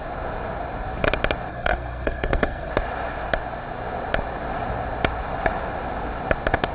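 Kayak paddling in a sea cave: a steady hiss with irregular sharp clicks and knocks, a quick cluster of them about a second in and another near the end.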